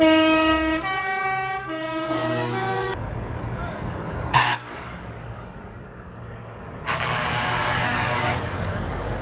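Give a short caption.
Heavy trucks driving past with their diesel engines running and air horns sounding, with voices of onlookers mixed in. Later, a short tune of stepped pitched notes is heard.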